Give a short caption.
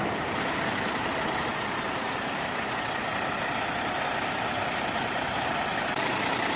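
Caterpillar C15 Acert 14.6 L inline-six twin-turbo diesel in a Kenworth T2000 semi truck running steadily.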